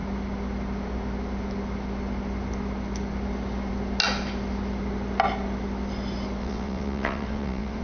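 A plastic serving spoon scraping and tapping on a ceramic plate as chunky salsa is spooned onto a fish fillet, with three sharp clicks in the second half and a few fainter ticks before them. A steady low hum runs underneath throughout.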